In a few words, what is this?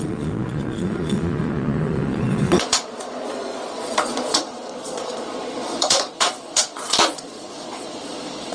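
power tool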